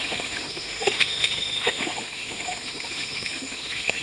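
Shallow muddy stream water trickling and sloshing faintly around a man wading with fishing nets, with a few small clicks. Near the end a sudden loud splash of water.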